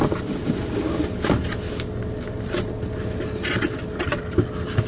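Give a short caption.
Cardboard shoebox being handled with scattered taps and knocks.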